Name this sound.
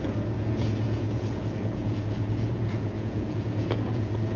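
chalk chewing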